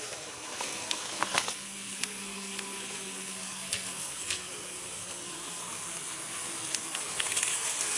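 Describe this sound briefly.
HO-gauge model diesel railcars running on sectional track: a steady hiss of metal wheels on rail over a low motor hum.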